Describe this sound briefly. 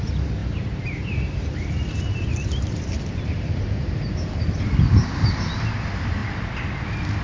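Small birds chirping now and then over a steady low rumbling background.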